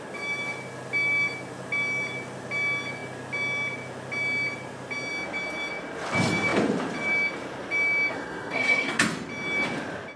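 Semi truck backing up with its backup alarm beeping steadily, about three beeps every two seconds, over the low hum of the diesel engine. About six seconds in there is a loud burst of air hiss as the truck's air is let down, and a sharp knock comes near the end.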